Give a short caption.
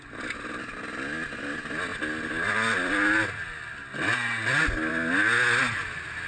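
Motocross bike engine revving up and falling back again and again as the rider accelerates, shifts and rolls off, heard from a helmet-mounted camera. A few sharp knocks cut through along the way.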